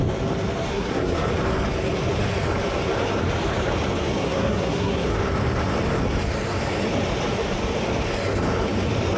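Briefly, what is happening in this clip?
Heavy road-construction machinery working gravel.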